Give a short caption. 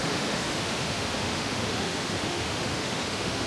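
Borhill (Bophill) waterfall pouring into its plunge pool close by: a dense, steady rush of falling water that never lets up.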